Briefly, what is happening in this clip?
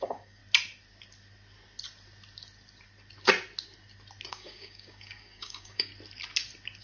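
Close-miked eating sounds of a person chewing a mouthful of fufu and stew.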